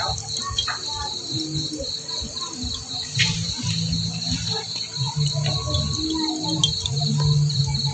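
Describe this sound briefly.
Crickets chirping steadily in a fast, even pulsing trill. A few short clicks sound over them.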